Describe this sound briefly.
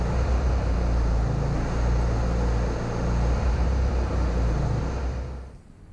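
Bobcat skid steer's diesel engine running steadily under load while its loader arms carry a welded steel feeder frame.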